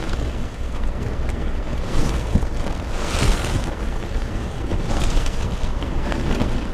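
Soft reformed gym chalk crushed and crumbled in a hand: continuous dry, powdery crunching and rustling, with a few sharper crunches and a louder burst about three seconds in.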